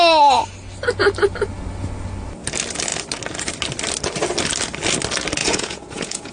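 A child's high voice rings out briefly at the start, the loudest sound. Then the crinkling and rustling of a packet of pumpkin pancake mix as the dry mix is poured out of it into a pot.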